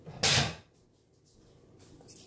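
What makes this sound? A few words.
thump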